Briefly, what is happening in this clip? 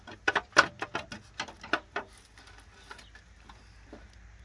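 Clicks and rattles of hands working on parts deep in a car's engine bay. They come in three bursts.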